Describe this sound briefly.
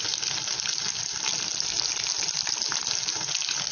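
Chicken pieces sizzling and bubbling in butter and their own released juices in an uncovered kadai, a steady hiss.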